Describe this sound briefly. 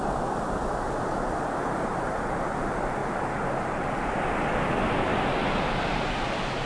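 Ocean surf breaking on a beach.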